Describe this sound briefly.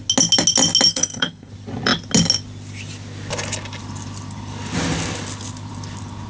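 Small glass beads clinking as they are handled, in two spells of quick clicks.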